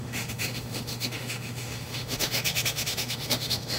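Small paintbrush working a wet wash of paint onto paper: faint, quick brushing and scratching strokes in short runs, starting about a third of a second in.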